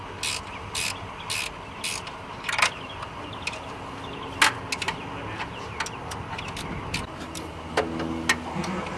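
Hand ratchet wrench clicking in short runs of strokes as the last intake bracket bolts are tightened down.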